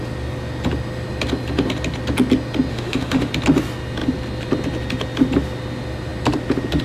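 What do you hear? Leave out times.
Computer keyboard being typed on in short, irregular runs of key clicks with brief pauses between, over a faint steady hum.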